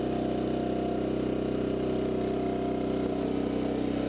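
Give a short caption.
Small gas engine of a 20-ton Powerhorse horizontal dual-split log splitter running steadily while it splits logs, its note shifting a few times.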